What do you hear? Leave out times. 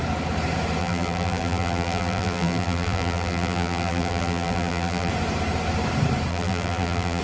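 Milling machine running steadily as a 1/32-inch end mill finishes a metal part under flood coolant.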